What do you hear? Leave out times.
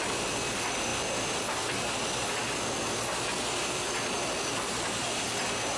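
1993 Sakurai SC 102 DX screen-printing line running: a steady mechanical whir from its conveyor and the dryer's blowers.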